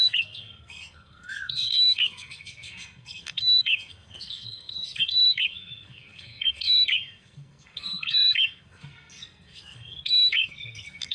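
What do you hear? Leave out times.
Prenjak songbird calling.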